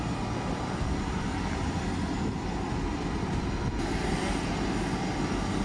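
Steady jet aircraft engine noise on an airfield flight line: a constant rush with a faint high whine.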